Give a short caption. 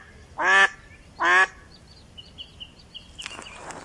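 A live decoy hen duck quacking in runs of about six or seven loud, evenly spaced quacks, with a shorter run and a few single quacks between; this is the hen calling to draw in drakes.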